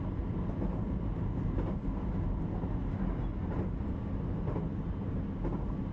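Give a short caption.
Running sound of a JR Kyushu 817 series electric train, in motor car KuMoHa 817-1009, under way: a steady rumble of wheels on rail with scattered light knocks.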